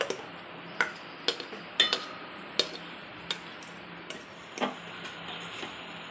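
A white plastic spoon knocking and scraping against a metal bowl and pot while cooked rice is scraped out and stirred: a run of sharp clacks about one every half second to second, the loudest a little past one and a half seconds in.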